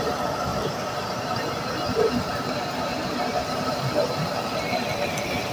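Pot of wet fry beef stew simmering on a gas burner: a steady low hiss with a few soft pops, about two seconds in and again near the end.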